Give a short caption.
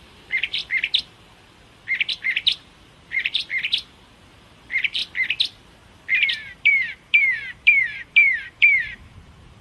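A bird chirping in quick runs of short, high, falling chirps.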